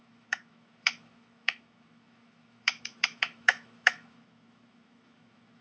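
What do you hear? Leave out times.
Chalk tapping and clicking against a chalkboard as a heading is written.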